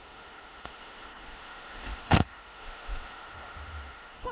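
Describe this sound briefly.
Muddy floodwater rushing along a swollen creek around a small whitewater boat, with the splashes of single-blade paddle strokes.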